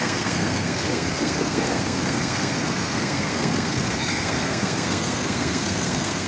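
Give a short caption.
Jute mill processing machinery running: a steady, even mechanical din.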